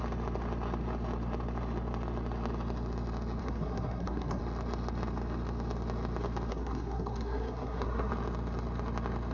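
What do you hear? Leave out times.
Continuous crackle of a stick-welding arc burning a 5/32 E8010 cellulose rod downhill on steel pipe, over the steady running of a Lincoln SAE 300 engine-driven welding machine.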